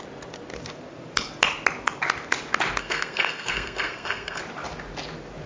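Sparse applause from a small audience: a handful of sharp, separate claps that begin about a second in and thin out over about four seconds.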